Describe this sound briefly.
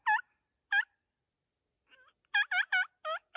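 Turkey hen yelps made on a diaphragm mouth call, used to call in gobbling toms.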